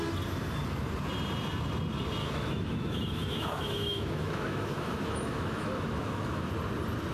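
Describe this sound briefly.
Diesel engine of a large coach bus running close by in steady street traffic noise.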